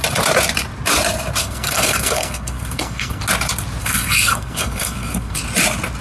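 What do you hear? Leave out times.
Folding aluminium camping windshield being pulled from its bag and unfolded.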